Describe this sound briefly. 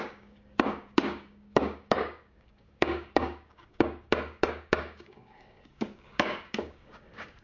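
Mallet lightly tapping the valve cover of a Suzuki GSX-R750 engine, about twenty sharp knocks, often in quick pairs, to break the cover loose from its gasket seal.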